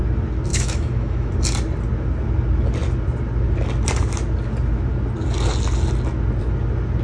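Close-up eating of crunchy food: several sharp, crisp crunches about a second apart, then a longer crackly stretch near the end. A steady low hum runs underneath.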